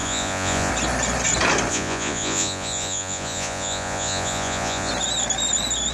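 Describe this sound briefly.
Small CAT excavator's diesel engine running steadily under working load, with the rattle and scrape of its bucket pushing over tree trunks and branches and working soil.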